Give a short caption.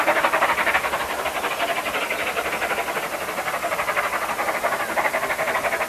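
Steam-hauled passenger train running away into the distance, a quick even beat fading steadily as it goes.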